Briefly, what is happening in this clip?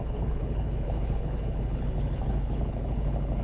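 Motorcycle engine running steadily at a road cruise, heard from the rider's own bike.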